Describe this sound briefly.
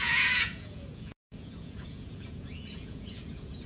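Aviary birds calling: scattered short chirps and whistles.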